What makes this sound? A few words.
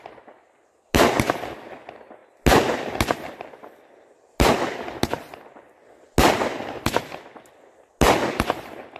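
firework cake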